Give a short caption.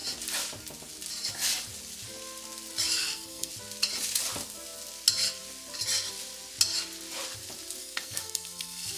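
Metal spatula scraping and clinking against a metal wok as fried rice is stir-fried and tossed, over a light sizzle. There are many short, irregular scrapes and taps.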